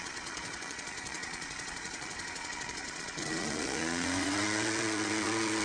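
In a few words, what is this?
small engine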